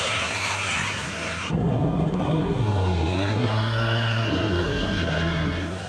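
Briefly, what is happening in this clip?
Big-rig diesel semi-truck engines revving hard, the engine note climbing and dropping repeatedly.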